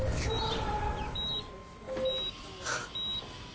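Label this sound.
patient monitor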